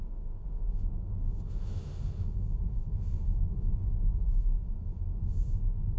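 Low, steady road and tyre rumble inside the cabin of a Mazda MX-30 electric car driving on city streets, with no engine running, and a few short, soft hisses.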